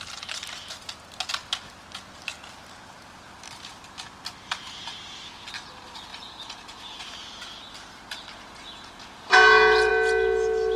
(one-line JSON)
{"title": "Rue du Vieux Bourg, Sauveterre-la-Lémance, France - Swallows - Hirondelles", "date": "2022-08-21 18:30:00", "description": "Tech Note : Sony PCM-M10 internal microphones.", "latitude": "44.59", "longitude": "1.01", "altitude": "502", "timezone": "Europe/Andorra"}